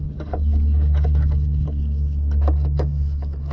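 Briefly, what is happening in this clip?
Line wrench being worked back and forth on a rusted brake-line nut, giving irregular metallic clicks and taps, some with a short ring. A steady low hum runs underneath.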